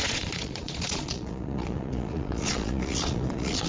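Foil trading-card booster pack tearing and crinkling, loudest in a burst at the start. About three sharp card flicks follow in the second half as the cards are leafed through.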